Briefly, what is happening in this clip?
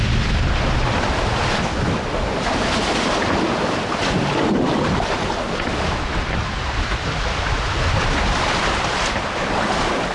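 Wind buffeting the microphone over the rush and splash of choppy open water along the hulls of an F-27 trimaran under sail.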